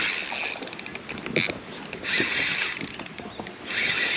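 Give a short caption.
Spinning reel being cranked in short spurts with pauses between, while a hooked fish is played in on the line.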